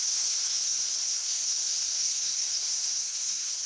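Chopped tomato sizzling in hot mustard oil in a frying pan: a loud, steady hiss that slowly dies down as the tomato's juice cooks off.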